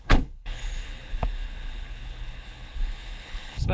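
A car door shutting with one sharp, loud thud, followed by a steady background hiss; a voice starts near the end.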